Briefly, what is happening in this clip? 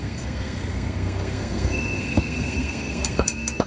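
Quick run of sharp knocks, a cleaver chopping roast pork on a block, over the steady rumble of street traffic.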